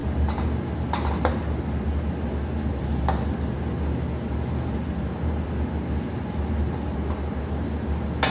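Wooden spoon stirring chopped onions frying in a nonstick wok, scraping and knocking against the pan a few times, with the loudest knock near the end. A steady low hum runs underneath.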